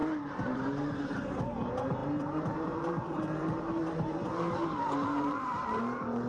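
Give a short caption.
A drifting car's engine held at high revs, its pitch wavering up and down, with tires squealing and skidding throughout.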